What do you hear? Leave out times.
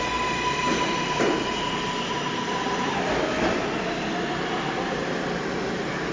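R143 subway cars' electric propulsion accelerating.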